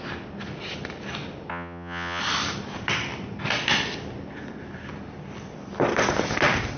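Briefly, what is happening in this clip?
Pages of a paperback picture book being turned and handled: a string of paper rustles and light taps.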